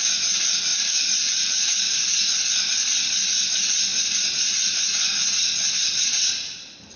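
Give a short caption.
Record No. 4 plane iron being rubbed back and forth freehand on an oiled Norton Crystolon silicon-carbide oil stone. The steel makes a continuous gritty scraping hiss on the abrasive.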